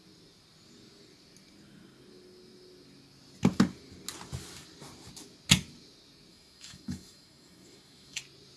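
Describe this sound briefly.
Plastic Pyraminx puzzle being turned by hand.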